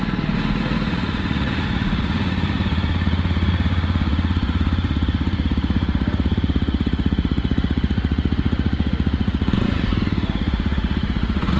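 Yezdi Roadster motorcycle's 334 cc single-cylinder, fuel-injected engine idling steadily just after starting, heard through its stock exhaust, with two brief rises in the note near the end.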